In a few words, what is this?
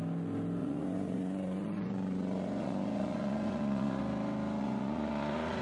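dirt bike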